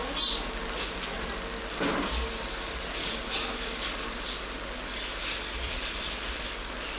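Bitter gourd slices frying in hot oil in an aluminium kadai, stirred with a metal slotted spoon, with a steady sizzle. A brief loud sound comes about two seconds in.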